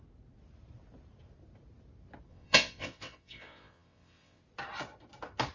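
Clicks and taps from handling Blu-ray discs and a SteelBook case: one sharp click about halfway through, a few lighter clicks after it, and another short run of clicks near the end.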